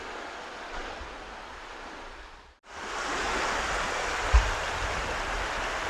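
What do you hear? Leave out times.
Small waves breaking and washing up a flat sandy beach in a steady hiss, with wind gusting on the microphone in low thumps.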